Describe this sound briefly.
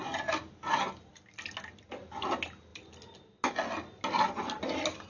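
Metal ladle stirring and scooping thick lentil sambar in a metal pot: scraping against the pot with wet, thick-liquid sloshing.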